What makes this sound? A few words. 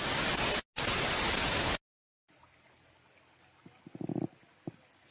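static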